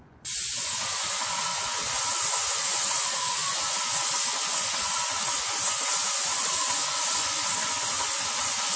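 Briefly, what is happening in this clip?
Airless paint spray gun with a Wagner/Titan 517 HEA tip spraying paint at about 1000 PSI.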